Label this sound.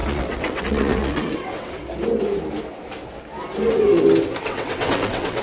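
pigeon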